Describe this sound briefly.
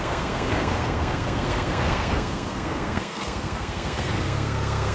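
Wind buffeting the microphone of a riding motorcycle, over the low steady note of its engine.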